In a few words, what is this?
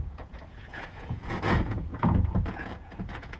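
battery case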